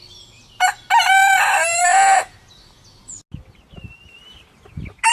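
Rooster crowing: one full crow about a second in, lasting about a second and a half, then a second crow starting near the end.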